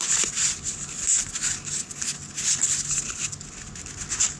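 Game cards being slid one at a time off a held stack and onto another: brief rubbing swishes of card stock and a few light clicks.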